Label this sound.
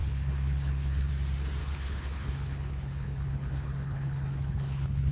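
motor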